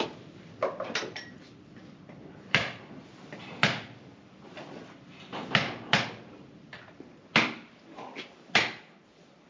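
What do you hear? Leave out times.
Farrier's metal hand tools clinking and clattering against each other and the metal tool cart as they are rummaged through and picked up: irregular sharp knocks and clinks, a few louder ones among many lighter ones.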